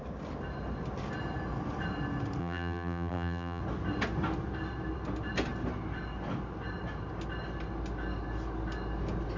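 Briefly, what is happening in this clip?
A diesel locomotive heard from inside its cab, running steadily as the train rolls slowly through a rail yard, with scattered clicks and clanks over the track.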